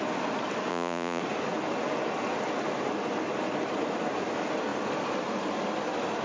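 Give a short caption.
WL-24 eddy-current vegetable washing machine running: water churning and splashing steadily in its tank as the current tumbles leafy greens, with a machine running underneath.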